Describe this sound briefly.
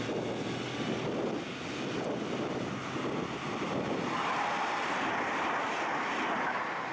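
Diesel Minuetto multiple unit pulling away under power, its engines running loud and steady.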